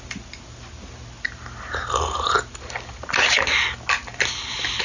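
Close mouth sounds of chewing while tasting, with small clicks of a plastic bottle being handled and one sharp knock about three and a half seconds in.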